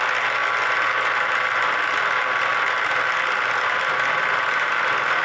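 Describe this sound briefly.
CNC mill spindle driving an end mill across brass bolster stock, milling the face flat.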